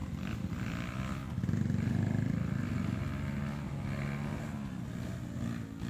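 Trail motorcycle engine revving up and down, loudest about one and a half to two and a half seconds in.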